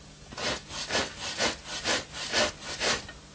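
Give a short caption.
A sheepskin pelt being scraped by hand with a tool during hand tanning.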